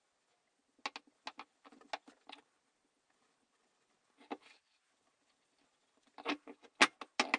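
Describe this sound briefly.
Cloth rag rubbing and wiping oil over a hatchet's wooden handle and steel head, with scratchy rustling and irregular light clicks and knocks as the hatchet is handled on its wooden block.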